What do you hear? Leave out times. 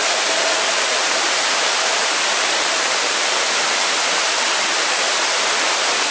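Steady, even hiss of underwater pool ambience picked up by a camera in a waterproof housing on the pool floor.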